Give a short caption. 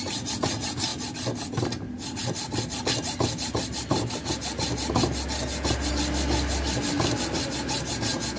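Hand hacksaw cutting into the steel shell of a hermetic refrigerator compressor. It makes a steady back-and-forth rasping stroke after stroke.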